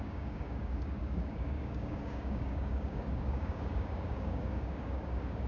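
Steady low rumble of background noise, with a few faint light clicks.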